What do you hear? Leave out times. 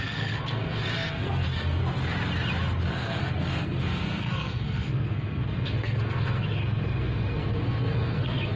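Aerosol carburetor cleaner spraying in short hissing bursts into the passages of a carburetor body to flush out deposits.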